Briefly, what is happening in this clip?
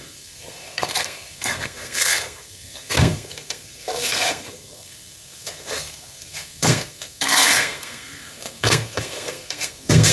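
Hands working dough on a floured wooden board: long dry rubbing strokes across the wood.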